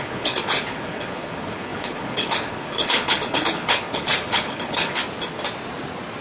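A cat's paw and claws tapping and scraping in a stainless steel bowl as it paws at it: quick light clicks, with a short pause about one and a half seconds in, then about three to four a second until they stop near five and a half seconds in.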